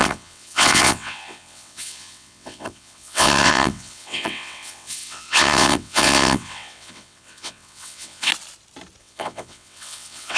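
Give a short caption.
Cordless drill driving screws into wood.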